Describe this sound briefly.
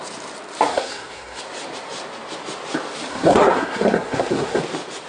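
Cardboard TV box and polystyrene foam packing being handled: a few knocks and thumps.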